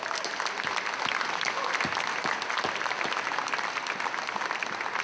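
Audience applauding, many hands clapping in a dense, steady patter that eases off slightly near the end.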